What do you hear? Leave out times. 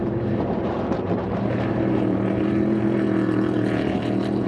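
Trophy truck engines running hard as the race trucks speed past on a dirt desert course.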